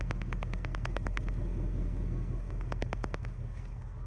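2016 Ford Mustang GT's 5.0-litre V8 idling steadily, heard close to its exhaust tip. A rapid run of sharp ticks, about ten a second, sits over it for the first second and a half and again briefly about three seconds in.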